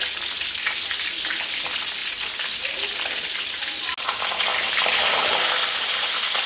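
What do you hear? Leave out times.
Fish frying in hot oil in a steel wok: a steady sizzle.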